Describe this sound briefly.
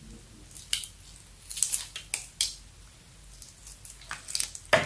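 Crunchy slime full of foam beads being stirred with a spoon in a glass bowl, giving scattered sticky squelches and clicks.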